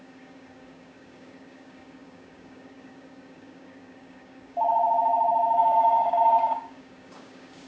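Telephone ringing: one ring of about two seconds starting about five seconds in, a rapid warbling trill on two close pitches, over a faint steady low hum.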